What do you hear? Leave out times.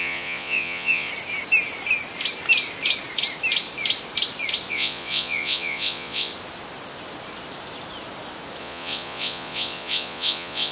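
Bush ambience: a steady high-pitched insect drone.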